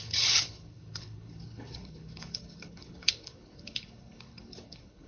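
Sheet of paper being handled: a loud rustle as it is picked up, then soft crinkles and light clicks and taps as it is folded by hand, with one sharper click about three seconds in.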